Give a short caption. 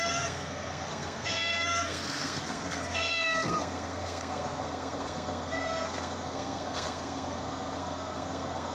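Stray cat meowing repeatedly.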